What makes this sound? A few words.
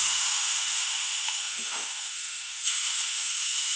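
frying batter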